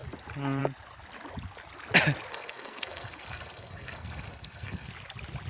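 Wind-driven ripples lapping against the stone riprap at a reservoir's edge, with wind noise. A brief hummed voice comes just under half a second in, and a single sharp short sound about one and a half seconds in.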